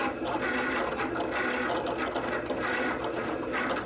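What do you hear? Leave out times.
Cricut Explorer Air 2 cutting machine running a kiss cut on laminated sticker paper. Its motors whir in short runs of changing pitch as the blade carriage and mat move back and forth, with clicks between moves.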